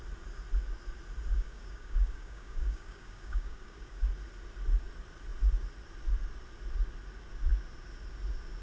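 Footsteps of a person walking on a wooden plank boardwalk, picked up through a head-mounted camera as dull, regular thumps about one and a half times a second, over a faint steady hiss.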